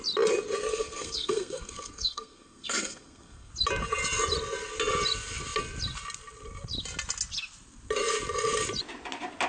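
Metal spoon scraping fried potato strips out of a pan of hot oil and tipping them into a stainless steel bowl, with the oil sizzling and the spoon clinking on the metal. It comes in several strokes with short pauses between.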